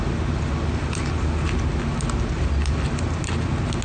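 A few faint, scattered light clicks from a small plastic bag of diamond-painting drills being handled.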